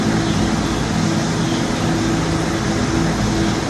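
Steady background hum and hiss of a hall's room noise, with a faint low steady drone, as from air conditioning or the sound system.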